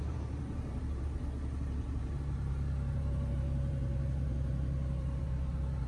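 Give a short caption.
Semi truck's diesel engine and road noise heard from inside the cab while driving, a steady low hum.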